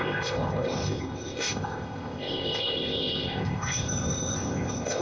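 Street background noise with two steady horn blasts from passing traffic: a longer one right at the start and a higher-pitched one about two seconds in.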